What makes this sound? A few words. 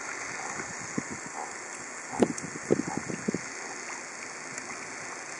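wind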